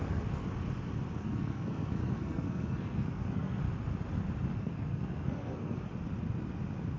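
Steady wind rush and road noise of a KTM motorcycle cruising at road speed, with wind buffeting the rider's microphone and the engine running evenly underneath.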